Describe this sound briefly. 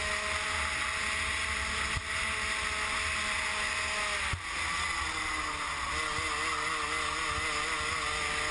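Rotax Max 125 kart's single-cylinder two-stroke engine running hard on track, heard onboard over a steady rushing hiss.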